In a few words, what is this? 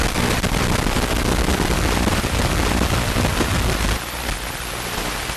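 radio static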